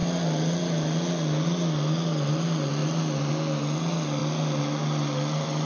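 Turbocharged diesel farm tractor engine running flat out under heavy load as it pulls a weight-transfer sled, a loud, steady engine note wavering slightly in pitch with a thin high turbo whine above it.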